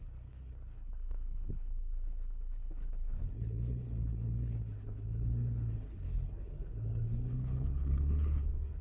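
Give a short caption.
Ford Lynx engine heard from inside the cabin.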